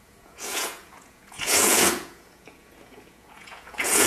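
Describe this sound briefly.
Close-up eating of mixed noodles: chopsticks and a wooden spoon click against a ceramic bowl, with chewing, and a few loud short noisy bursts.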